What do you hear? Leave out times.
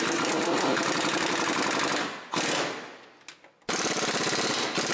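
Impact wrench hammering in the hub bearing's mounting bolts through the steering knuckle. It runs in four bursts.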